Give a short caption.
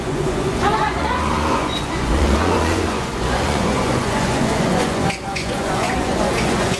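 Steady rush of the swollen, flooding river, with people's voices talking over it.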